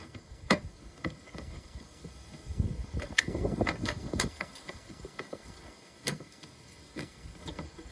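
A chrome saddlebag rail being handled and fitted onto screw posts on a plastic motorcycle saddlebag lid: scattered clicks and knocks of metal against plastic. A louder stretch of handling and rubbing comes about halfway through.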